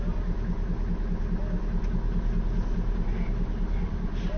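Mitsubishi Fuso self-loader truck's diesel engine running steadily as heard from inside the cab while driving slowly, with a low, even pulse. A brief click comes near the end.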